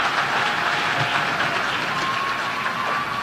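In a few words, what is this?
applause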